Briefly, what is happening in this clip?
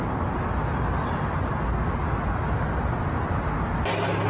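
Steady low background rumble of a city street, picked up by a phone's microphone, with no clear single event.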